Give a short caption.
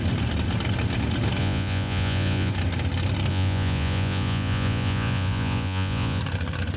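Rail dragster's V8 engine running at a steady, lumpy idle.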